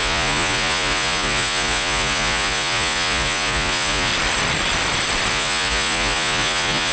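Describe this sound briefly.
Electric angle grinder grinding along the edge of a granite countertop slab to round it off, a steady grinding noise over the motor's high whine.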